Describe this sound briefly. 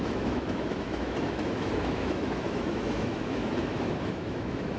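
Cars of a BNSF mixed freight train rolling past close by, a steady noise of steel wheels running on the rails.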